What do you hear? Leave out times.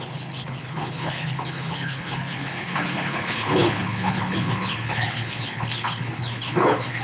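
Chickens clucking, with a few short, louder calls scattered through, over a steady low hum.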